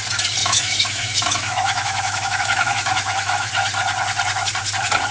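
Wire whisk scraping and swishing steadily around the bottom of a saucepan, stirring a thick butter-and-cornflour roux as it cooks and dries out.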